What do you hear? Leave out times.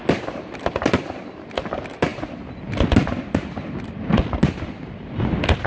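Fireworks display.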